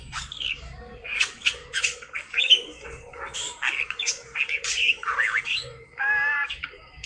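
Budgerigar chattering and warbling: a quick run of short chirps, clicks and squawks, with one longer buzzy note about six and a half seconds in and a loud squawk near the end.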